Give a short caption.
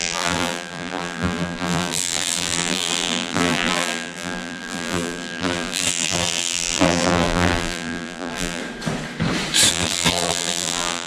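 Partner drill of kick defence.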